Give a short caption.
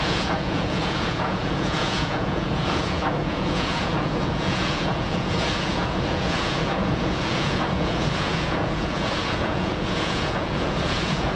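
Pakistan Railways HG/S class 2-8-0 superheated broad-gauge steam locomotive working a train.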